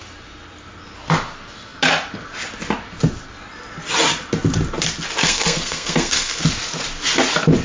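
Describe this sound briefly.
Cellophane shrink-wrap crinkling and ripping as it is torn off a cardboard trading-card hobby box. A few sharp knocks of the box being handled come first.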